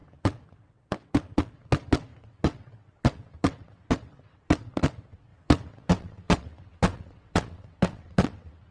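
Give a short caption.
Daytime aerial fireworks.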